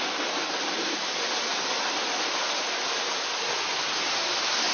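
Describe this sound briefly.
OO-gauge Hornby HST model train running on the layout track, a steady rushing noise of wheels on rail and the motor.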